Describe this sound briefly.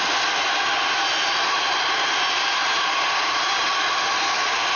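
Antonov An-124's four Progress D-18T turbofan engines at taxi power as the aircraft taxis close by: a steady, loud rushing hiss with several high whining tones held over it.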